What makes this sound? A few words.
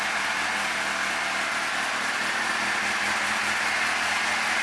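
motorcycle engine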